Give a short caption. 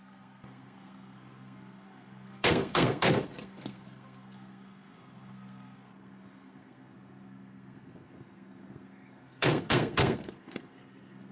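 Heavy gunfire from an LAV-25's 25 mm cannon.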